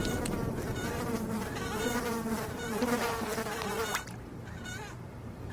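A housefly buzzing, its pitch wavering as it flies about, over the rumble of a cannon blast dying away at the start. The buzz drops away about four and a half seconds in.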